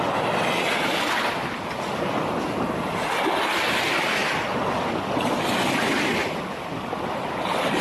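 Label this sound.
ocean waves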